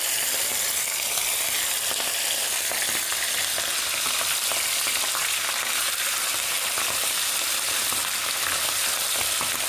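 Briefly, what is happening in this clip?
Beef and cow leg frying in hot oil in a pan.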